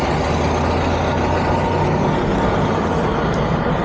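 Engine and tyre noise heard from inside a slowly moving vehicle: a steady low drone with road hiss over it.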